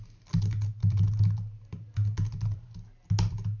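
Typing on a computer keyboard: several quick runs of key clicks with short pauses between them.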